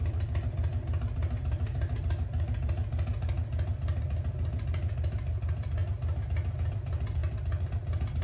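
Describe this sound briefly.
1994 Harley-Davidson Heritage Nostalgia's carbureted Evolution 1340 cc V-twin running at a steady idle through Samson exhaust pipes.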